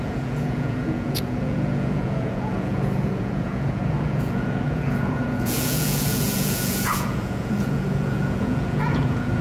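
Class 319 diesel locomotives hauling a work train, their engines a steady low hum as they approach. About five and a half seconds in there is a sharp burst of hiss lasting about a second and a half.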